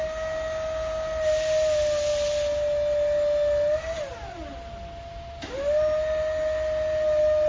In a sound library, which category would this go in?
Sound effects > Other mechanisms, engines, machines